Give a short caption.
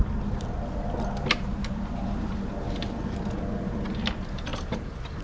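Handling noise from parts of a home-made plywood binocular chair.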